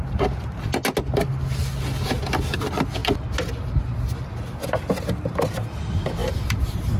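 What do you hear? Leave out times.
Shears snipping and cracking through a plastic jug.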